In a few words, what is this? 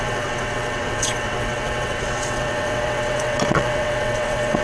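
mains hum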